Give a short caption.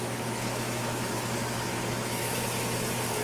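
Kitchen range hood fan running steadily with a low hum, over flour-coated chicken thighs frying in a stainless steel sauté pan. Chopped vegetables are scraped into the pan from a cutting board.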